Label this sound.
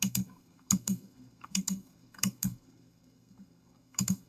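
computer mouse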